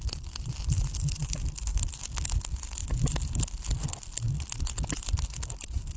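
Water beads in a plastic cup stirred with a wooden stick, the cup held against a microphone: a dense, continuous run of small clicks over low thuds.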